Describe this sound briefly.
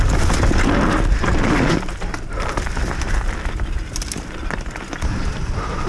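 Fast downhill mountain-bike run heard from a bike- or body-mounted action camera: wind buffeting the microphone with a heavy low rumble, and tyres and frame rattling over loose rock.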